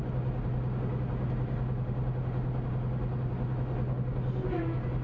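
Semi truck cruising at about 70 mph, heard from inside the cab: a steady low engine drone with even road and tyre noise.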